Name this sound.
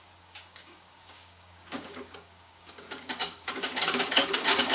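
sewing machine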